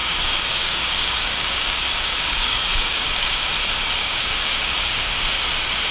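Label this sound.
computer mouse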